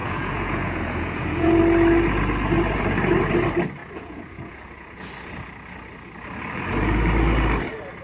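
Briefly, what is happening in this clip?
Diesel engine of a Hino 500 concrete mixer truck revving up in two surges.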